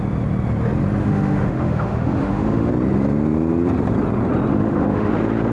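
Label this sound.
motorcycle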